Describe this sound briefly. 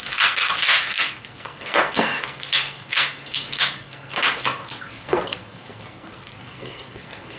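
Close-up eating of crab legs: shells snapping and cracking, meat being picked and chewed, with a fork clicking. Irregular sharp cracks.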